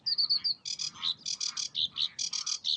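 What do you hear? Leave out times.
Sedge warbler singing.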